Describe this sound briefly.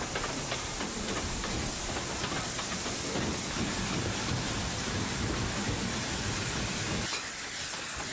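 Narrow-gauge (760 mm) forestry steam locomotive and its open carriages under way: a steady hiss of steam over the rumble of the train running on the track.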